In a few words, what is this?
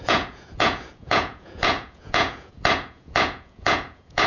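hammer on anvil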